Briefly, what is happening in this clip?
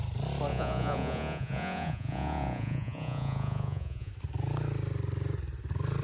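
Dirt bike engine running and revving in repeated bursts, with brief drops between them.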